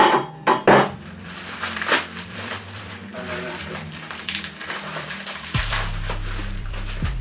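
Plastic bubble wrap being pulled off and crumpled by hand, a dense rustling crinkle, with a few loud sharp cracks in the first second.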